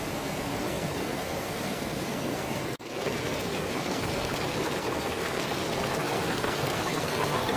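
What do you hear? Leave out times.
Shallow mountain river rushing steadily over boulders in white-water rapids, water churning and pouring around the rocks.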